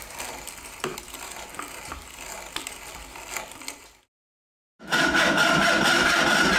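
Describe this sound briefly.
Hand tools working a wooden saw handle.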